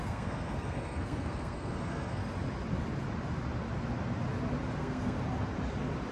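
Steady road traffic noise from cars passing on a multi-lane city street, an even low rumble of engines and tyres.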